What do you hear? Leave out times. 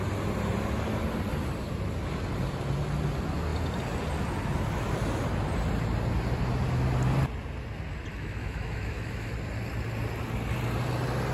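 Heavy diesel semi-trailer trucks running, with the engine drone changing pitch in steps as they pull away.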